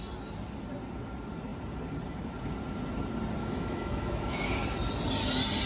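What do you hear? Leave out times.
Electric SBB trains in an underground station: a double-deck train runs along the platform with squealing wheels and whining drive tones.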